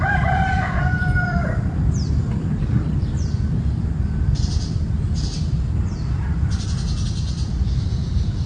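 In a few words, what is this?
rooster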